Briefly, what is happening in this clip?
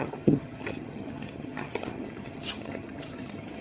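A person chewing a mouthful of raw cucumber close to the microphone: faint, irregular crunchy clicks.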